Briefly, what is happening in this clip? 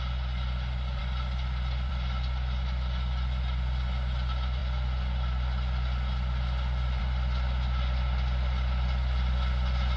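Fendt 820 tractor's six-cylinder diesel engine running steadily under load while pulling a Väderstad roller, with a steady high whine over the low engine drone. It grows gradually louder as the tractor approaches.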